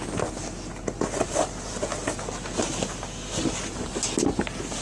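Sneakers being handled and shifted on a carpeted floor: scattered rustles and soft knocks, with a louder cluster of knocks about four seconds in.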